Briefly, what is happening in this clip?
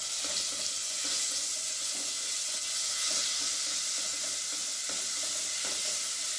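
Rice sizzling in a hot stainless-steel pot as it is sautéed and stirred with a wooden spoon, the spoon knocking now and then against the pot.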